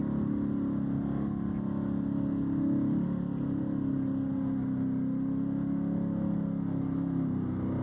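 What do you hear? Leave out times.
Pickup truck engine held at high revs for a long, steady pull as its wheels churn in deep mud, the truck bogged down to the axles. The pitch sinks gradually as it labours.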